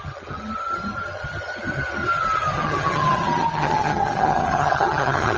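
A siren wailing: one slow rise and fall in pitch, beginning to rise again near the end, over a low engine rumble that comes in about two seconds in.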